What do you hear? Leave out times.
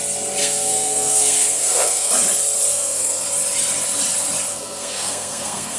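Self-service car wash machine's pump motor running with a steady hum while the high-pressure spray gun hisses water against a van's bodywork, the hiss swelling and fading as the jet moves, with a few short spatters.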